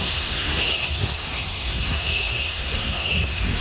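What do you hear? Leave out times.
Pneumatic orbital sander running with 80-grit pads: a steady high whine, wavering slightly in pitch, over a continuous hiss. It is sanding the old glue off the rubrail seam on a hypalon tube to prepare it for fresh glue.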